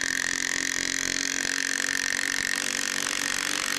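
Makita TW007G 40Vmax cordless impact wrench hammering steadily at full speed, driving a 125 mm M12 coach screw down into a wooden block.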